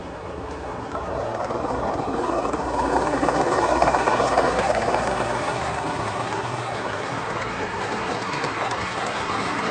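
On30 model train, a small steam locomotive and its freight cars, rolling along the track with a steady wheel-and-rail rolling noise. The noise grows louder as the train comes close, is loudest about three and a half to four and a half seconds in, then carries on steady as the cars go by.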